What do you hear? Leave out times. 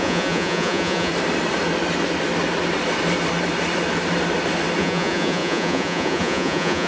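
A long freight train of open-top wagons rolling past at close range: a steady, unbroken rumble of steel wheels on rail.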